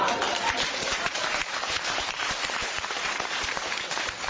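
Audience applauding, many hands clapping, gradually thinning out.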